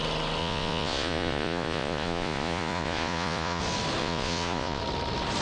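Steady drone of a small jump plane's engine, which about a second in gives way to a loud, steady rush of wind and engine noise as the tandem pair moves out to the open door in flight.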